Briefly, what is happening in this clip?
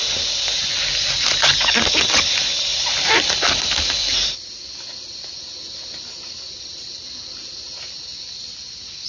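Steady high-pitched insect drone.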